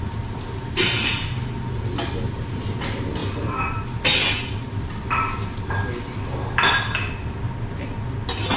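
Cookware and dishes clinking and knocking now and then, about six short knocks, some with a brief ring, over a steady low hum.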